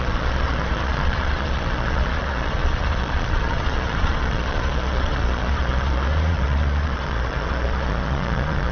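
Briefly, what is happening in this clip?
Heavy diesel semi-truck engines idling steadily: a constant low rumble with an even hiss over it.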